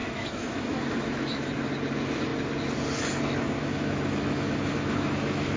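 Mercedes-Benz Citaro city bus's engine idling steadily while the bus stands at a stop, with a brief click about three seconds in.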